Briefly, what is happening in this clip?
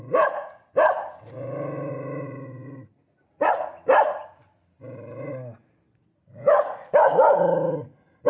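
Kintamani dog barking in quick runs of sharp barks, with longer drawn-out calls between the runs.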